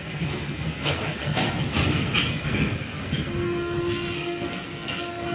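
Indian Railways passenger train running past: coach wheels clacking over rail joints with a steady rumble, then a WAP-4 electric locomotive goes by and a steady pitched tone from it starts about three seconds in.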